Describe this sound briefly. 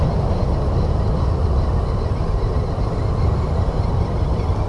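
Steady low rumbling noise of wind on the camera's microphone, with no distinct events.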